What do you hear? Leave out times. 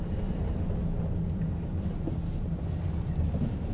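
Interior cabin noise of a 2017 Honda Ridgeline's 3.5-litre V6 pickup driving slowly on snow-covered road: a steady low rumble of engine and tyres, with the engine note rising a little a couple of times.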